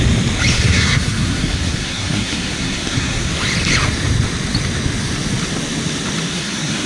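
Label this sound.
wind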